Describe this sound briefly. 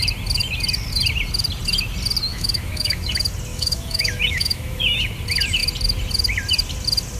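Outdoor nature ambience: many short bird chirps over a steady, fast-pulsing insect trill, with a low rumble underneath.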